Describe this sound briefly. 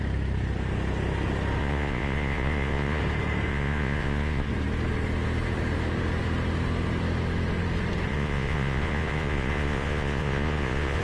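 Go-kart petrol engine running hard on track, heard from a helmet-mounted camera, its note rising and falling with the throttle.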